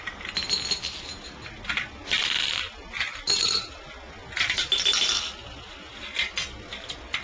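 Seashells and plastic Lego bricks clattering and clicking on a ceramic tile floor as a shell-laden Lego model is handled and shells are set down, in about five short bursts, the sharpest a little under three and a half seconds in.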